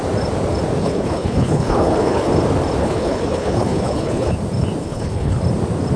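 Outdoor savanna ambience: an insect chirping in short, high pulses, about three a second, over a steady low rumble.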